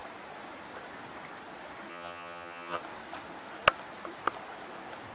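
Steady hiss of shallow running water, with a few sharp clicks or taps on top, the loudest about three and a half seconds in.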